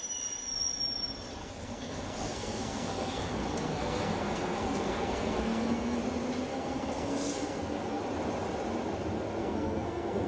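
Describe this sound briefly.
A Glasgow Subway train pulling out of the platform and gathering speed. Its running noise builds and a whine rises in pitch as it accelerates into the tunnel.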